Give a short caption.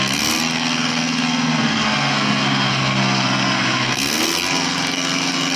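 Cummins B3.3 four-cylinder diesel engine running on a stand and being revved up and down.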